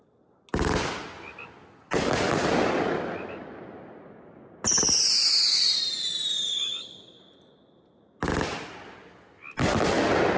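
World Class 500-gram firework cake (Back the Blue) firing its shots: about five sharp reports, each trailing off over a second or two. One shot near the middle carries a whistle that falls in pitch.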